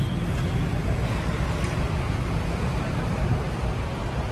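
Steady low rumble of road traffic, with no single sound standing out.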